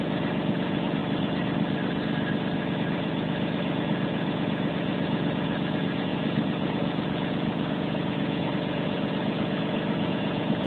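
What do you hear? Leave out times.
Volvo 360 excavator's diesel engine running steadily at idle, an even hum with no change in speed.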